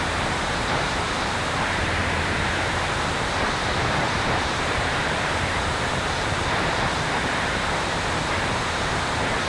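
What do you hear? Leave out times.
Steady rushing airflow over a camera mounted on the tail of an electric airplane in flight: an even, unbroken wind noise with no engine tone.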